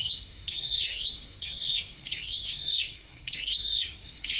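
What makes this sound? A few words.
songbird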